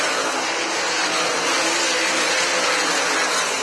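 Winged dirt-track sprint cars' V8 engines running hard at racing speed, a dense, steady engine noise from several cars at once.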